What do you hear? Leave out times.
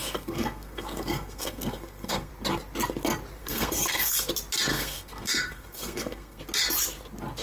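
Polenta being stirred in a pot.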